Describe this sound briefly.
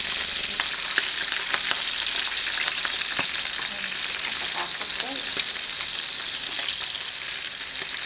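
Whole fish frying in oil in a pan, a steady sizzle, with occasional clicks of tongs against the pan and fish as they are turned.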